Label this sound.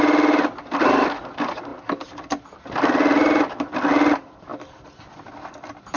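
sewing machine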